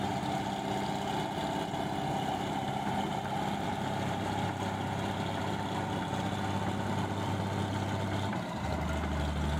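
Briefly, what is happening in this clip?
New Holland 1545 combine harvester's diesel engine running steadily as the tracked machine drives.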